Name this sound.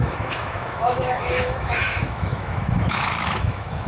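horse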